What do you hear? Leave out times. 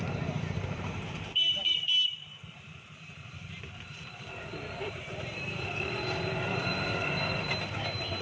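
Street traffic.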